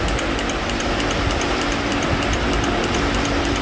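Steady background hum with a faint, fast, even ticking over it.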